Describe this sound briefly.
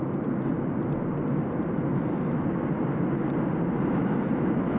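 An R46 subway train comes in through the tunnel and pulls into the station, its wheels clattering steadily over the rail joints. A faint high whine falls slowly in pitch as the train slows.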